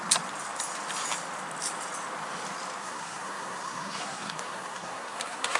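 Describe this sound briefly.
Small wood-gas camping stove burning with an open flame: a steady soft rush of fire with scattered light crackles from the burning wood.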